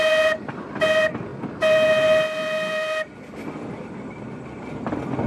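Tram horn sounding a steady single-pitched blast. One blast ends about half a second in, a short toot follows about a second in, then a long blast of about a second and a half. After that the tram keeps rolling along the track with a low rumble.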